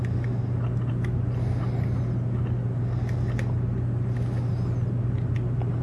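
Steady low hum over a constant background noise, with faint, light clicks scattered every second or so as a lock pick works the pins of a seven-pin Scandinavian oval cylinder lock sitting in a false set.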